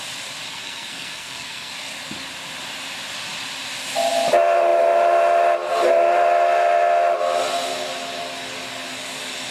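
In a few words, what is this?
steam locomotive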